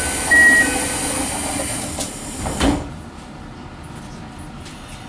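Door chime of a Toei 5300-series subway car, two alternating tones, while the sliding doors close with a loud hiss that stops abruptly as they shut with a thud about three seconds in.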